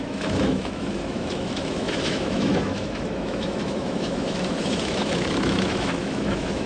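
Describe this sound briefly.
Kubota SVL75-2 compact track loader's four-cylinder diesel running steadily under load while its Skidpro brush-cutter head mulches brush. Frequent sharp cracks and snaps of wood being shredded sound over the engine.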